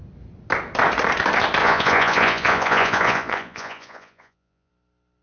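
Audience applauding. The applause starts just under a second in and cuts off abruptly after about three and a half seconds.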